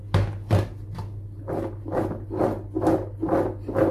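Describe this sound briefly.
Cooked penne with peas and corn tossed in a large bowl.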